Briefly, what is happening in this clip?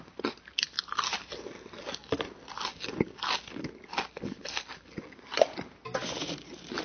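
A person chewing McDonald's french fries, with many sharp crunches coming in irregular clusters.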